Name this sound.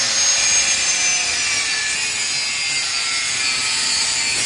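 angle grinder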